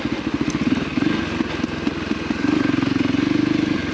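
Motorcycle engine running steadily at low revs, its exhaust pulses rapid and even, as the bike is ridden down a stony dirt track.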